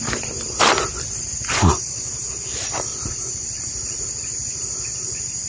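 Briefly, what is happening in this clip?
Steady high-pitched chorus of crickets and other night insects.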